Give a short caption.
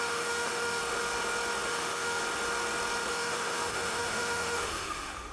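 LS V8 engine spun over on its starter for a compression test of one cylinder that reads low.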